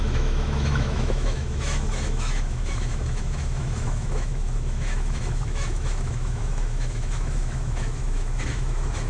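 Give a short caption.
Off-road 4x4's engine running steadily at low speed while its tyres splash and crunch through a muddy, water-filled lane, with wind buffeting the microphone.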